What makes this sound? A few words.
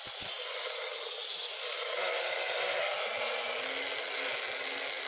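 blender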